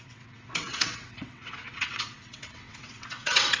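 Hard plastic and metal parts being handled: a few light clicks and knocks as the plastic reflector is pulled out of an LED floodlight's aluminum housing, with a louder clatter near the end.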